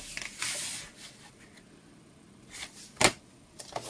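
Cardstock rustling and a few light taps as it is positioned on a paper trimmer, then one sharp click about three seconds in from the trimmer's blade carriage as the scoring blade is drawn along the track to score the card for folding.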